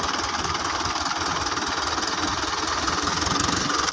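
Mahindra Arjun 555 DI tractor's diesel engine idling steadily.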